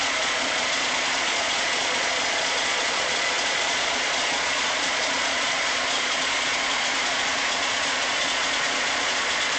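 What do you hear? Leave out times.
Suzuki 40 hp outboard motor running loud and steady at an unchanging speed, test-run on a newly fitted CDI ignition unit.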